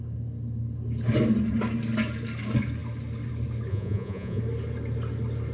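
Toilet being flushed: water starts rushing a little over half a second in and goes on as a steady rush of running water.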